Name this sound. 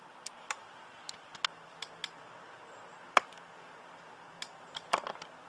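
camcorder handling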